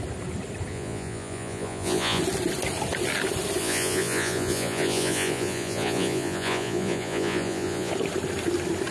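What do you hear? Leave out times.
Water trickling and babbling in a steady small flow.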